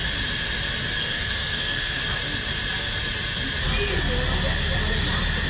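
Miniature live-steam locomotive standing in steam, hissing steadily and evenly, with a faint high ringing tone in the hiss.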